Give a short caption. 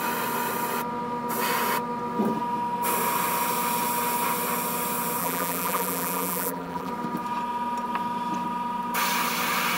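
Gravity-feed airbrush hissing steadily as it sprays paint.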